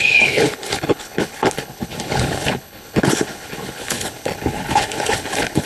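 Small cardboard boxes being opened and handled: scattered rustles, scrapes and light knocks, with a short falling squeak of cardboard right at the start.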